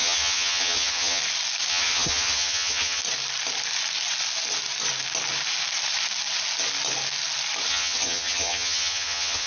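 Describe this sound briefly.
Sliced onions sizzling in hot oil in a metal kadai, with a metal spatula scraping and clicking against the pan as they are stirred now and then.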